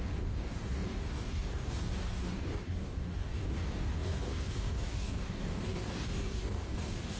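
CSX coal train's gondola cars rolling steadily past: a continuous low rumble, with the wheels knocking over rail joints now and then.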